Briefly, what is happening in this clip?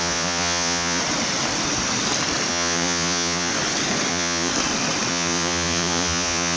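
A shallow river rushing over rocks: a steady hiss of running water, with a few short ticks scattered through it.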